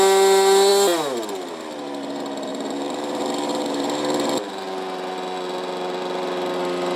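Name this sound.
model aircraft engine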